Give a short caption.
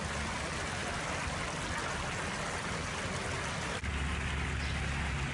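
Water from a leaking drinking-water main running across the street and pouring into a storm drain, a steady rushing wash.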